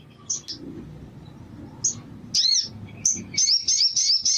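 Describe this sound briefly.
Male olive-backed sunbird calling.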